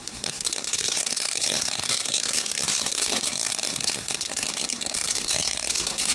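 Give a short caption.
Black Cat Hobgoblin firework fountain spraying sparks: a loud, dense hiss thick with crackling.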